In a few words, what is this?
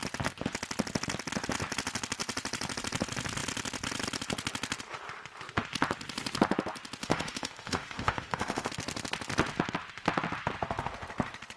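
paintball marker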